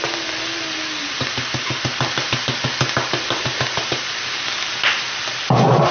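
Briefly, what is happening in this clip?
Bell peppers and onions frying quietly in a pan.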